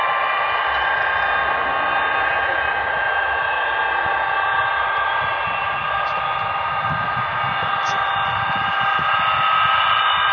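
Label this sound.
jet engine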